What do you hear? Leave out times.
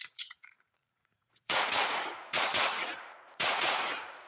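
HK P2000 9mm pistol fired in two strings of rapid shots, each shot sharp with a short echoing tail.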